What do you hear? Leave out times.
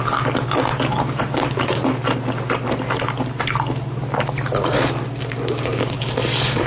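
Biting and chewing of crispy soy-glazed fried chicken wings: a steady run of small crunches from the fried coating.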